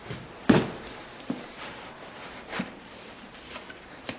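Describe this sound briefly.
Handling noise of an Air Jordan 13 sneaker being turned over in the hands: scattered soft knocks, taps and rustles.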